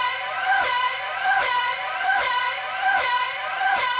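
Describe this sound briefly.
5 cc two-stroke tethered speed model car running laps of the tether track.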